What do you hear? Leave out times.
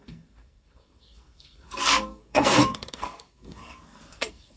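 A hand tool scraping across wood in a few strokes.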